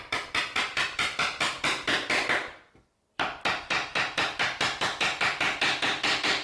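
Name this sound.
chisel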